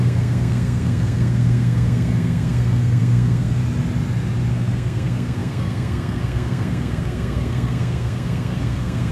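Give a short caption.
Twin piston engines and propellers of a Cessna 402C droning steadily, heard inside the cabin in flight.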